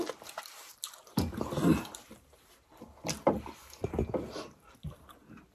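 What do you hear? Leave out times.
Several people chewing and eating chapati with buffalo curry at a table: irregular, wet chewing and mouth sounds with scattered small clicks.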